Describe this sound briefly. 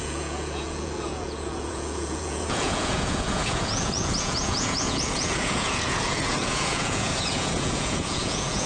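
Street ambience from a roadside.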